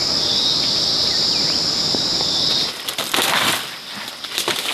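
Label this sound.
rustling grass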